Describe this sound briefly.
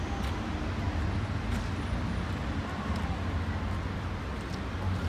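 Steady low rumble of town road traffic, with a few faint clicks.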